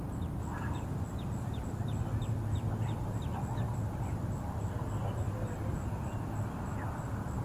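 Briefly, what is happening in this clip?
Birds calling over a steady low rumble.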